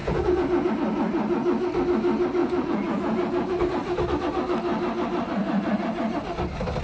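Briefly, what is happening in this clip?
Old Toyota Land Cruiser's carburetted engine cranking on the starter after a long lay-up, primed with fuel poured straight into the carburettor.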